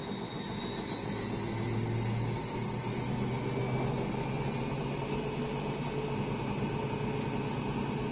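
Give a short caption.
Currys Essentials C510WM14 front-loading washing machine on spin with its drum empty.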